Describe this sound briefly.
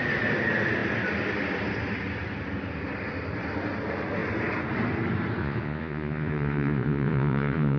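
A formation of six twin-engine Sukhoi fighter jets passing overhead, their jet engine noise swelling as they approach.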